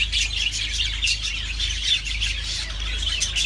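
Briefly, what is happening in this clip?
A flock of budgerigars chattering and chirping continuously: a dense, unbroken warble of short, high chirps from many birds at once.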